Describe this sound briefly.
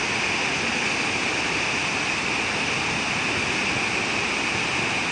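Niagara Falls' water plunging into the gorge: a steady, unbroken rushing noise of falling water and spray.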